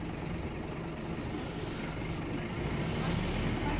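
Scania Omnilink bus's diesel engine running with road noise, heard from inside the passenger saloon; the engine drone grows louder about two and a half seconds in.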